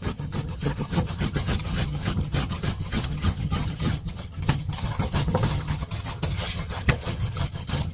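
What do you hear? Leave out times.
Bottle gourd being grated on stainless-steel graters over a steel plate, a fast run of rasping scrape strokes from two graters at once.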